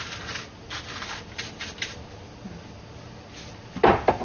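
A sesame shaker is shaken over a bowl, giving a soft hiss and a few short rattles in the first two seconds. A single sharp knock about four seconds in is the loudest sound.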